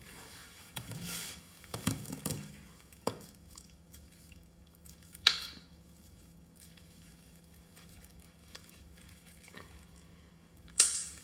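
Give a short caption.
Rubber-gloved hands squeezing and crumbling dry, powder-caked sponges, an irregular crunching and crumbling with a few sharp cracks.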